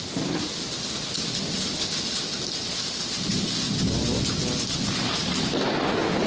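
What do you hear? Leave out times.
Steady heavy rain with rolling thunder.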